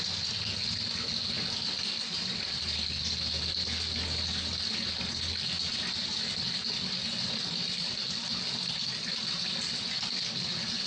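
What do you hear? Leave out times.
Steady splashing of a stream of water pouring from a tap into a shallow pond.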